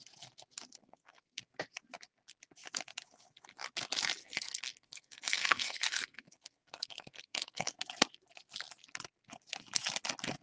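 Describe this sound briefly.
Foil trading-card packs being ripped open and crinkled by gloved hands, with crackling and clicks from handling the wrappers and cards.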